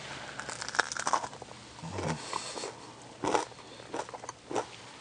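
Biting into and chewing a crunchy breaded seitan (wheat-gluten) vegan fried chicken piece: a string of short, crisp crunches and crackles.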